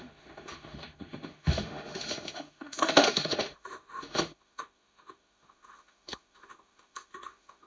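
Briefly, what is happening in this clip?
A cardboard shipping box and paper being handled and opened: irregular rustling and scraping.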